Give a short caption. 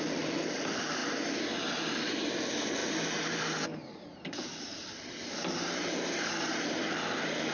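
Pressure washer running, its motor-driven pump humming under the hiss of the spray as the jet rinses coil cleaner and dirt out of an air-conditioner evaporator coil.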